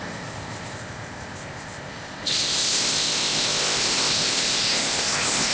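Compressed-air blow gun blasting onto a wet-sanded headlight lens: a loud, steady hiss of air that starts suddenly about two and a half seconds in and keeps going. Before it, a low steady hum.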